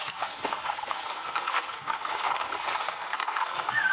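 Yellow plastic toy car pushed over dry leaf litter, mulch and gravel: a steady run of crunching and clattering, many small irregular clicks.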